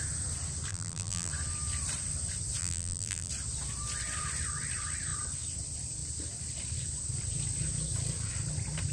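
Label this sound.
broom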